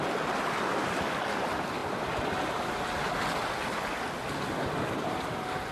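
Wind and sea aboard a sailing yacht under way: waves washing and water rushing past the hull, with wind buffeting the microphone, a steady rushing noise.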